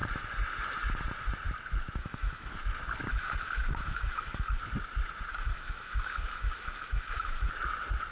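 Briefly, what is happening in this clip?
Shallow seawater sloshing and gurgling as a person wades through it, with a fast, uneven run of low knocks and a few sharp clicks.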